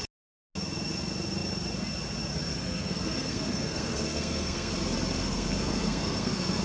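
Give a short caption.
Steady outdoor background noise with a constant high-pitched whine and a low rumble.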